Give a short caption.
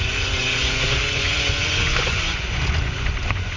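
2WD Toyota 4Runner's engine heard from inside the cab while racing on a dirt oval, over a heavy, constant low rumble.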